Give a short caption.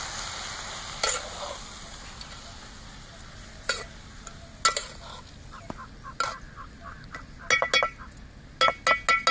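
Metal spoon stirring fenugreek greens and soaked moong dal in a steel pot, scraping at the bottom.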